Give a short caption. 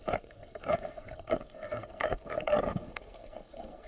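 Muffled underwater noise heard through a camera's waterproof housing: a steady low hum of water movement with a string of irregular short knocks.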